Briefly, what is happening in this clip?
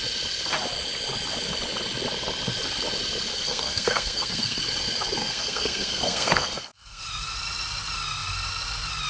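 Lego Technic walker robot's electric motor whining steadily through its gear train, with irregular clicks of the plastic legs and linkages as it walks.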